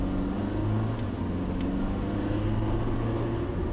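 Car driving with its engine pulling under acceleration and steady tyre and road noise, the engine note climbing slightly.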